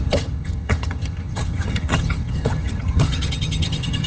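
Scattered light knocks and scuffs of sneakers and hands as a person jumps up onto a low concrete ledge and scrambles onto the grass slope. The sharpest knock comes just after the start.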